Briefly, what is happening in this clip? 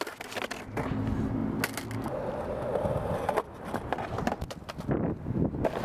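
Skateboard wheels rolling on concrete and asphalt, with several sharp clacks as the board is popped and lands during tricks.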